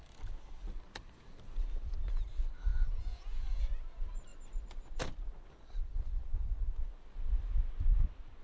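Strong gusty wind buffeting the microphone, a deep rumble that rises and falls with each gust, up to about 40 mph. A couple of sharp clicks, one near the start and one a little past halfway.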